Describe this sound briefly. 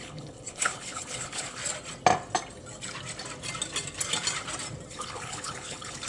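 A whisk stirring a thin gravy of stock and roux in a saucier, a fast wet scraping against the pan bottom to loosen stuck flour.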